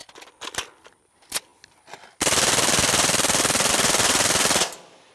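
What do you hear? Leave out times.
Suppressed full-auto .22 LR fire from a CMMG 22 AR upper with a KG Made Swarm titanium suppressor.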